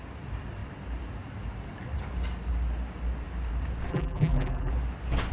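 Steady low rumble of background noise with a few scattered clicks and knocks.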